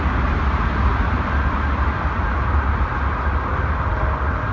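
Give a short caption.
Shallow river water rippling steadily over stones, over a constant low rumble.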